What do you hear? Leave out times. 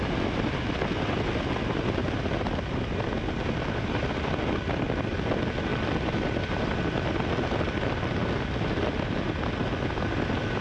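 Honda Hornet 900's inline-four engine running steadily under way, mixed with wind rushing over the camera microphone.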